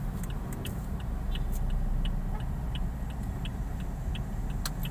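Turn-signal indicator clicking steadily, about two to three ticks a second, over the low rumble of a car's engine heard from inside the cabin.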